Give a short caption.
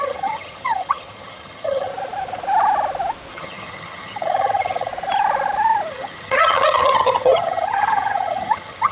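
Gould's wild turkeys calling.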